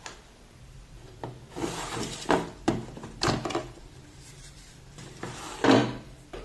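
Clear plastic desk drawers being handled: rustling and light clicks as a memo pad is taken out, then a drawer pushed shut with a sharp knock, the loudest sound, followed by a little paper rustling.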